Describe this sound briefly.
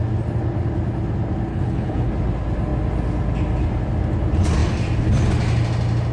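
New Flyer XD40 Xcelsior city bus engine running.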